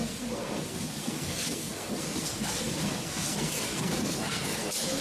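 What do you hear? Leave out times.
Indistinct chatter of children's and adults' voices with scuffing and light knocks of bodies and judogi on the tatami mats during a group crawling drill.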